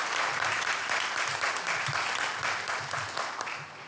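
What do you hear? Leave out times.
Audience applauding: a few scattered claps first.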